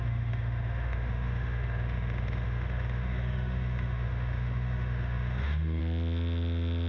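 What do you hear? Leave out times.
Engine and propeller of a radio-control model Bücker Jungmann biplane, heard from on board in flight and running loud and steady.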